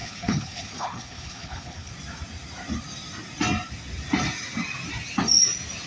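Heritage passenger carriages rolling slowly past, their wheels knocking over the rail joints at uneven intervals over a low rumble, with a brief high squeal about five and a half seconds in.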